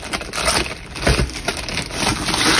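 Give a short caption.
Plastic wrapping crinkling and rustling as a rolled diamond-painting canvas is handled and unwrapped, with a few soft knocks of the roll against the box and table.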